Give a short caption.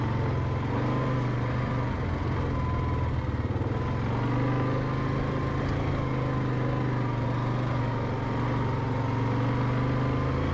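Off-road vehicle engine running steadily, with a thin whine that wavers slightly in pitch.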